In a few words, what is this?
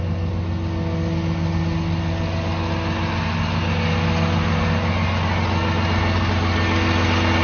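diesel engine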